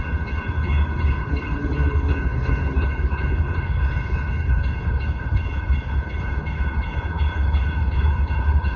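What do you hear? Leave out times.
Low steady rumble with faint distant horn tones as the train approaches.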